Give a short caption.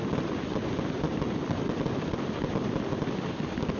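Fireworks salute bursting at close range.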